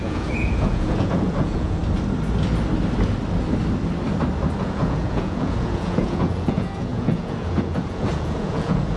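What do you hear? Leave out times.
Narrow-gauge children's railway train running along the track, heard from an open carriage: a steady rumble of the wheels with irregular clicking and knocking over the rails.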